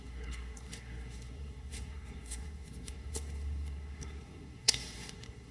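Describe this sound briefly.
Slime being scooped by hand out of a clear plastic compartment tray and dropped into a bowl of mixed slime: scattered small clicks and taps.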